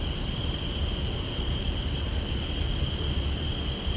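Steady background noise: a constant high-pitched tone over a low rumble, with no distinct event.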